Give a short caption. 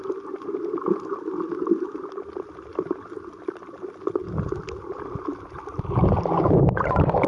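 Underwater sound through a waterproof camera: water gurgling and swishing, with many fine crackling clicks.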